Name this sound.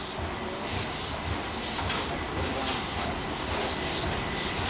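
train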